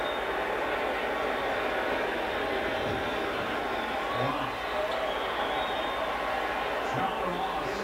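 A television playing an American football broadcast: a steady wash of stadium crowd noise with the commentator's voice now and then.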